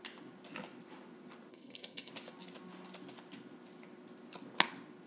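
A deck of tarot cards being shuffled by hand: a faint, quick patter of small card clicks and flutters, with one sharper snap about four and a half seconds in.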